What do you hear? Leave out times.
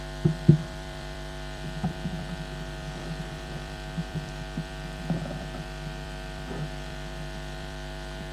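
Steady electrical mains hum in the public-address feed, with scattered soft knocks and bumps as the podium microphone is handled and adjusted.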